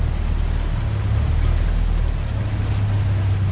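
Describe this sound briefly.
A river cruise boat's engine running steadily with a low drone under the rush of water and wind.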